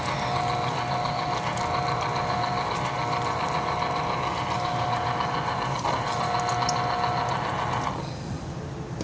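Motor of an electric citrus juicer running steadily while an orange half is pressed onto its spinning reamer, then stopping near the end.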